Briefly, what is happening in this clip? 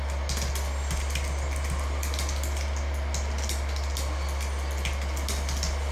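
Typing on a computer keyboard: irregular, scattered key clicks, with a steady low hum underneath.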